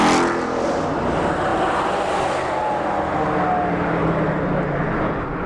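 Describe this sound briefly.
Several car engines revving and accelerating one after another as cars pull away, their pitch rising and falling with each rev, with three short, very loud bursts along the way.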